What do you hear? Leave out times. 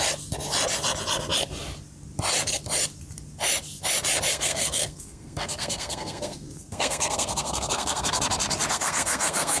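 ONYX BOOX round-shaped stylus nib scratching across the textured screen of a reMarkable 2 e-ink tablet.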